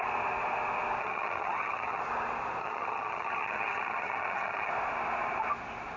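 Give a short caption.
Elecraft KX2 shortwave transceiver's receiver audio: band-noise hiss and static heard through its narrow sideband filter as it is tuned across the bands, with a few faint steady tones. The sound drops out briefly several times and changes level as the tuning moves.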